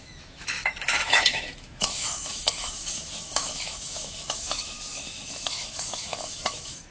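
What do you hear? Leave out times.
Metal spatula stirring and scraping split moong dal as it dry-roasts in a metal kadai: the lentil grains rustle and scrape across the pan, with frequent clinks of the spatula against the metal.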